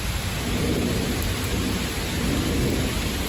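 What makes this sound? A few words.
thunder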